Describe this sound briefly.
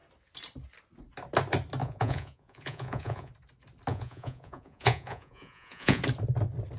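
Hands working on a drain-cleaning machine: an irregular run of clacks, clicks and knocks from metal parts and a cordless drill being handled, with a few longer clattering stretches.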